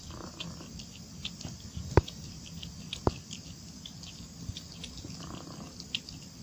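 Domestic cat chewing a freshly caught mouse: a soft, irregular run of small crunching clicks, with two louder sharp cracks about one and a half and two and a half seconds in.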